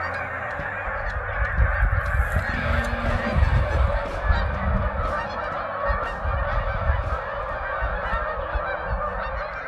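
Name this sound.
geese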